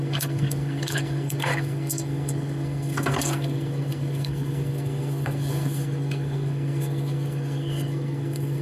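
Small plastic clicks and taps as a laptop charger and its plug adapter are handled, then a brief scrape about three seconds in. A steady low hum runs underneath.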